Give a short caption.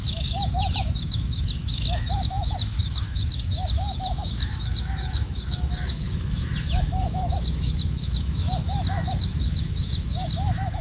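Birds calling.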